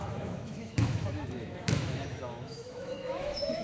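A basketball bouncing on a hardwood gym floor, twice, about a second apart, echoing in the large hall.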